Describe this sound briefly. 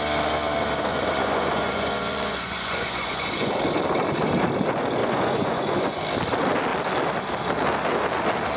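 Small gasoline engine of a Skyhawk-kit motorized bicycle running steadily under way, mixed with road and wind noise.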